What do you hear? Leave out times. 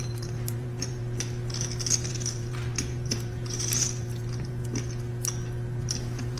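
Poker chips clicking softly as they are handled at the table, in small scattered clusters, over a steady low hum.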